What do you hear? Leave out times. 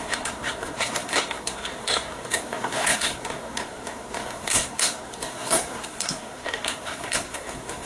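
Small irregular clicks and ticks of a screwdriver turning screws out of a Sony DSR-PD170P camcorder's side casing, with handling knocks and small screws set down on the bench mat. A few louder clicks are scattered through.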